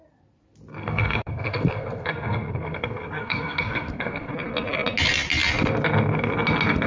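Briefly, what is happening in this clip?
Glass marbles rolling along a carved wooden wave track.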